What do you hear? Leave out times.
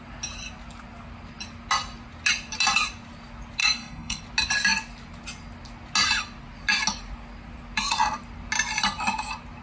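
Metal fork and spoon clinking and scraping against a plate while eating noodles: scattered sharp clicks and short runs of clatter, over a faint steady hum.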